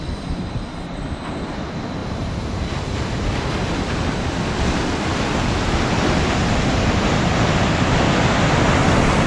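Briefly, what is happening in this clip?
Waves breaking and washing in a surf wave pool.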